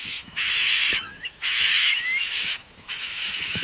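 Insect chorus: a steady high-pitched whine over a rasping hiss that cuts out briefly about once a second, with two faint short chirps.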